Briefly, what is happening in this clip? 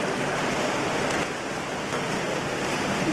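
Splashing water from several water polo players swimming freestyle hard across the pool: a steady wash of churning water.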